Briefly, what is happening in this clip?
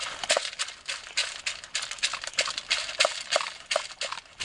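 Dogs crunching dry kibble from their bowls: a rapid, uneven run of crisp crunches and clicks.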